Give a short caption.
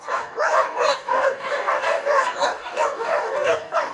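Many kennelled dogs barking and yipping at once in a continuous, overlapping chorus.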